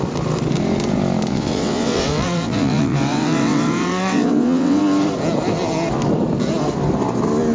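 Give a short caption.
Several motocross dirt bike engines revving, their pitch rising and falling again and again and overlapping one another.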